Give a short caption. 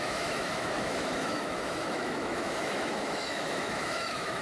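Amtrak Coast Starlight passenger train passing close by.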